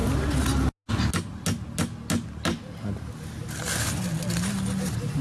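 A hammer striking the wooden frame of a transitional beehive: five sharp knocks at about three a second, as the pieces of the frame are nailed together.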